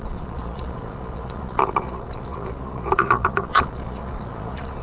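Fishing tackle being handled: a short metallic jangle, then a quick run of small clicks and rattles, ending in one sharp click, the loudest sound, over a steady outdoor hiss.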